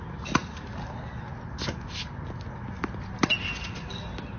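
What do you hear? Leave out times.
Tennis practice against a ball machine.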